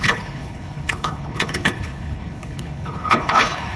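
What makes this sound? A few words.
screwdriver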